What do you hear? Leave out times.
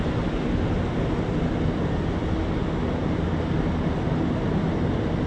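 Steady, even rush of outdoor background noise with a faint low hum, picked up by a phone microphone, with no distinct events standing out.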